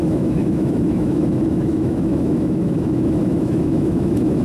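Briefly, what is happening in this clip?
Steady in-flight cabin noise of a Boeing 737-700 airliner, heard inside the cabin: an even low drone from its CFM56-7B turbofan engines and the air rushing past the fuselage.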